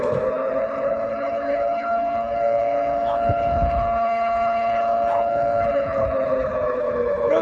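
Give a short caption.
Air-raid siren wailing: its pitch rises and holds, sinks slowly.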